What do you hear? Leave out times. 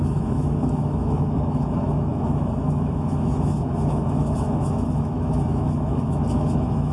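Class 158 diesel multiple unit running at speed, heard from inside the carriage: a steady drone from the underfloor diesel engine with the rumble of wheels on the rails.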